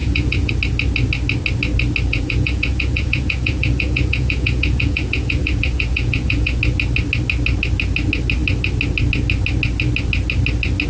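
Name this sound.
watch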